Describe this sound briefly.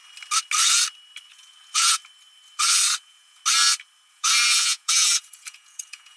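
Cloth being handled.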